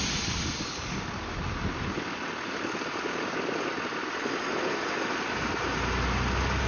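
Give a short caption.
Dongfeng Hoàng Huy 10-tonne dump truck.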